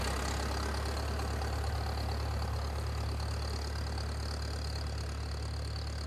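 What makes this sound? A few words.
tractor engine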